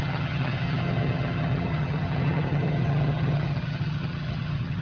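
A vehicle engine running steadily at an even speed, a constant low drone with no change in pitch.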